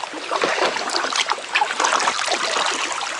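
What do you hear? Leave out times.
River water trickling and lapping against an inflatable packraft as it drifts on a calm, slow stream, with many small drips and light splashes.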